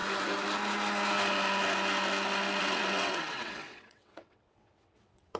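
Electric mixer-grinder with a steel jar running at full speed, grinding dry spices to powder, then switched off about three seconds in, its motor hum falling in pitch as it winds down. Two light knocks follow.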